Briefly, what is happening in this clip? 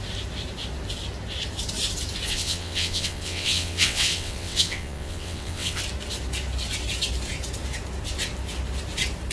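A puppy chewing and tugging a knotted rope toy and scrabbling on cardboard and a pee pad: many small irregular scratches, rustles and clicks over a steady low hum.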